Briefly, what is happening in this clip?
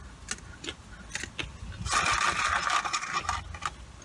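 Soft handling noises while eating a fast-food meal: a few small clicks.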